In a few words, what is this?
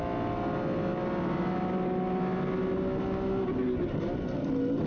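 race car engine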